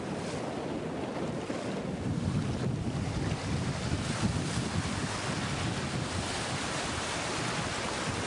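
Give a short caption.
Sea surf breaking and washing through shallow water, with heavy wind buffeting on the microphone.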